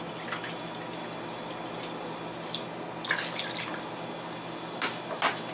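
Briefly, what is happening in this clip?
Water poured from a metal measuring cup into flour in a stainless steel bowl.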